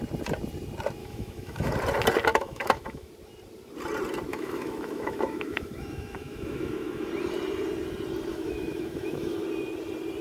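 Rocks clattering and tumbling out of the tipping bed of a radio-controlled Volvo articulated dump truck, about one and a half to two and a half seconds in. After a short lull, the model's motor runs steadily as the bed comes back down and the truck drives off.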